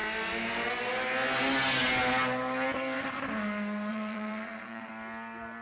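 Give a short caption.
Honda K20 inline-four on individual throttle bodies, in an EG6 Civic, accelerating hard away.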